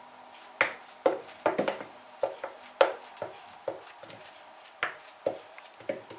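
A ripe banana being sliced by hand with a knife over a plastic bowl, the pieces dropping in: a string of short, irregular soft taps, roughly two a second, starting about half a second in.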